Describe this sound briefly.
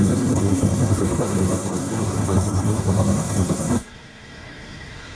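An ultrasonic cleaning tank's electric circulation pump runs with a steady motor hum and a high whine, and water churns in the tank.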